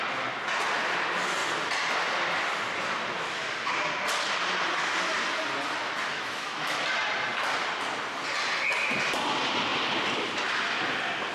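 Ice hockey practice in a rink: skate blades carving the ice under a steady hiss, with sharp clacks and thuds of pucks and sticks echoing off the boards every second or so, the hardest about nine and a half seconds in.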